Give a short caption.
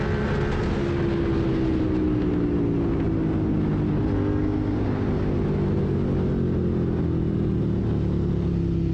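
Suzuki SV650's 645 cc 90-degree V-twin running through an SC-Project slip-on exhaust as the bike rides at speed.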